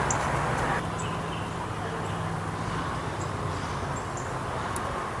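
Outdoor background: a steady low hum with scattered faint, high-pitched ticks.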